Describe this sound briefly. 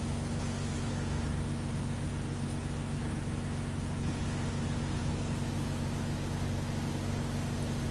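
Steady low machine hum made of several level tones, unchanging throughout.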